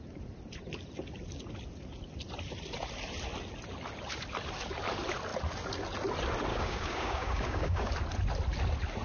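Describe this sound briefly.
Shallow water splashing and sloshing as a person wades beside a kayak and pushes it off the shore.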